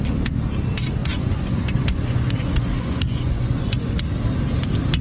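Metal utensils clinking sharply and irregularly, about two or three times a second, over a steady low rumble.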